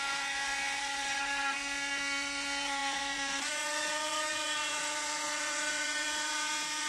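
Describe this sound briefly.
A cordless multi-tool drill with a reciprocating-saw attachment cuts through a wooden board: a loud, steady motor whine over the blade's rasping.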